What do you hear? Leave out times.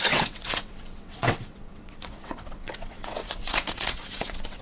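A stack of baseball cards handled and flipped through by hand: irregular quick snaps and clicks as cards are pushed off the stack, with a few short scraping swishes as cards slide across one another.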